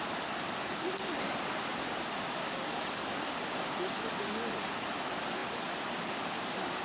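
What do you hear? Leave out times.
Steady, even hiss of outdoor background noise with no single clear event, and faint distant voices.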